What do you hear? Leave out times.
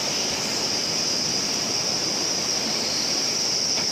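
River water rushing steadily below a footbridge, with a continuous high-pitched drone of insects over it.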